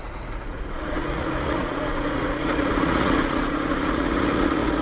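Aprilia RS 125's single-cylinder four-stroke engine running at a steady city cruise, mixed with wind rumble on the microphone. A steady engine hum settles in about a second in.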